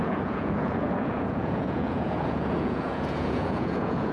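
Airliner jet engines on the airfield: a loud, steady rushing noise with no clear whine or change.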